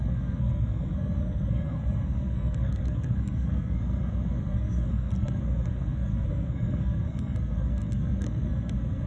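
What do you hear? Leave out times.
Steady jet airliner cabin noise in flight: an even, low rumble of engines and rushing air, with a few faint steady tones above it.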